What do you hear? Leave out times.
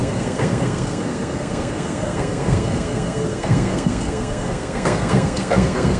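New York City subway C train running through the tunnel: a steady rumble of wheels on rail with scattered clicks and knocks.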